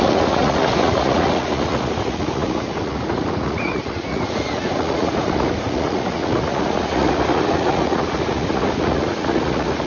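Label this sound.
ocean waves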